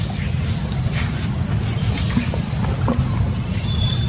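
Small bird calling: a run of about seven quick falling chirps, about four a second, starting about two seconds in, with a few thin high whistles around it.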